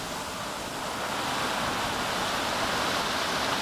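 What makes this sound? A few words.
rapids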